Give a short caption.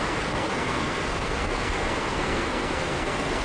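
Steady rushing of flowing water, an even hiss without pauses.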